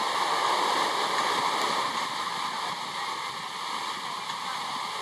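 Steady rushing noise of an Alco diesel locomotive approaching at speed from a distance, with no clear engine beat; it eases off slightly partway through.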